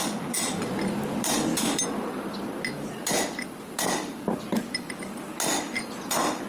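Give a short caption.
Hammer tapping a steel chisel to drive the old bearing inner race (cone) off a front wheel hub.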